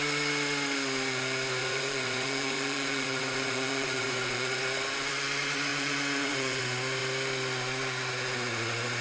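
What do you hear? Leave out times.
Two 120cc chainsaws, a Stihl 084 and a Stihl MS 880, run at full throttle at either end of an 87-inch mill bar, ripping a beech log lengthwise.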